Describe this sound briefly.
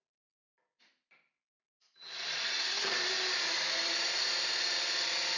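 Parkside cordless mini circular saw cutting through old wooden chair legs.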